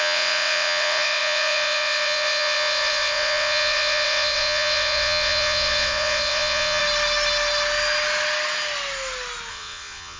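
Handheld rotary tool with a pink grinding stone running at a steady pitch as it grinds the inside of a white PVC pipe fitting. About eight and a half seconds in it is switched off, and its pitch falls as it spins down.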